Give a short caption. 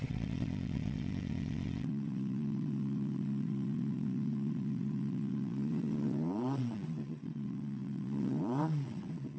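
Kawasaki Z750 inline-four through aftermarket exhausts. First, an SC Project Short Oval silencer comes down off a rev and settles to idle.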